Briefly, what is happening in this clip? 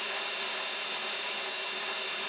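Kenmore Elite Ovation 500 W tilt-head stand mixer running at high speed, creaming butter and sugar in its glass bowl.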